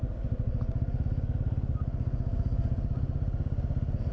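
Motorcycle engine running steadily on the move, its exhaust pulses forming a rapid, even beat.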